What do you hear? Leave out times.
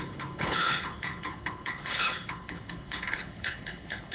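Chipping hammer knocking welding slag off a fresh weld bead on a cracked steel truck axle.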